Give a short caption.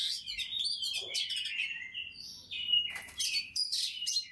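Oriental magpie-robin singing nonstop: a loud, fast, varied stream of high whistles and chattering notes with only brief pauses.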